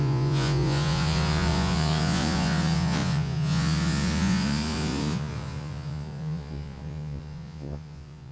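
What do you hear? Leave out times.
Small Chinese ATV engine running loud, its pitch rising and falling.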